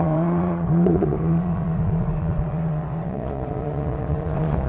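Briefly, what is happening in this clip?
BMW S 1000 XR's inline-four engine through a Cobra slip-on exhaust with the dB killer removed, under way. The revs climb and drop through several gear changes, with sharp cracks at some of the upshifts.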